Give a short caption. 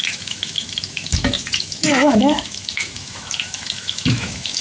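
Breaded corn dogs shallow-frying in hot oil in a pan, sizzling with a steady crackle of small pops. A few knocks and scrapes of a fork against the pan come through.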